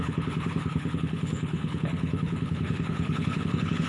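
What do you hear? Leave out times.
Suzuki Satria FU motorcycle's single-cylinder four-stroke engine idling steadily with an even, fast exhaust pulse.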